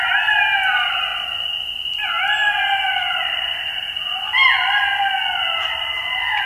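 A pack of golden jackals howling together: several high, wailing voices overlap and slide down in pitch. New howls break in with a quick rise and fall at the start, about two seconds in and again about four and a half seconds in.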